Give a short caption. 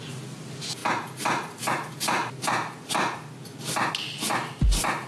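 Chef's knife slicing an onion on a wooden cutting board.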